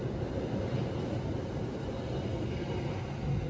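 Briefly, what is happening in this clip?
Argo Cheribon express train passing through the station at speed. The diesel-electric locomotive's loud, low rumble comes first.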